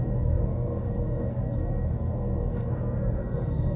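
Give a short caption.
Steady low outdoor background rumble.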